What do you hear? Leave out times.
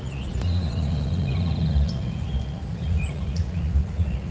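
Outdoor springtime ambience: several wild birds calling and singing in short chirps and trills, over a steady low rumble.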